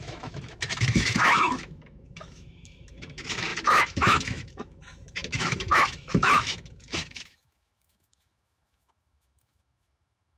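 Small chihuahua barking in several bouts of short, sharp, high yaps inside a car, stopping suddenly about seven and a half seconds in.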